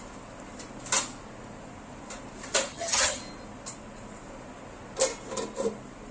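Sharp knocks and clinks of kitchen utensils. About five and a half seconds in, a cluster of short clanks as a steel lid is set down onto a frying pan.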